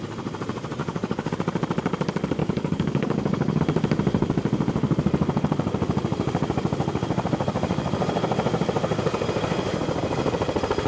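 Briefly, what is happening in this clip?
Boeing Vertol CH-46 Sea Knight tandem-rotor helicopter passing close at low height: a dense rotor beat under a high steady turbine whine from its twin turboshaft engines. The sound swells, stays loud.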